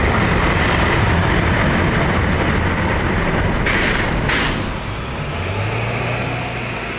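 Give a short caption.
Car driving slowly through a wooden covered bridge, heard from inside the car: steady tyre and engine noise.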